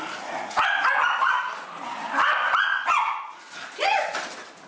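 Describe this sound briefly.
Jack Russell terriers barking and yipping in quick runs of high-pitched calls.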